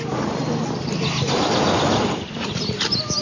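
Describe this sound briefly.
Birds chirping in short, repeated high calls, over the rustle and crackle of dry kindling being fed to a small wood fire.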